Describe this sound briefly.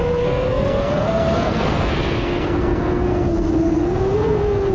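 Whine of a 7-inch FPV quadcopter's four brushless motors (iFlight XING 2806.5, 1300 KV) spinning three-blade 7-inch props, over a low rumble.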